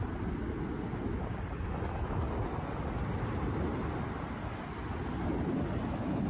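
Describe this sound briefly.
Ocean surf washing up on a sandy beach, mixed with wind buffeting the microphone.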